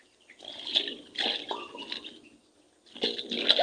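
Shallow water splashing and gurgling around a sandbag as it is shifted and pressed into place in a concrete channel, in three short bursts.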